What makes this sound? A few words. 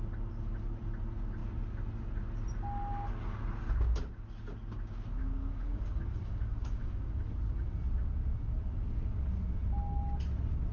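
bus engine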